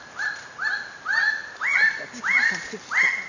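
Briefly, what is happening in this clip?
Raggiana bird-of-paradise males calling at a display.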